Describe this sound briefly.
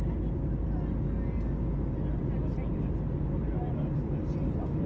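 Steady cabin noise of an Airbus A320neo in flight: its CFM LEAP-1A engines and the airflow make an even rumble with a faint steady tone.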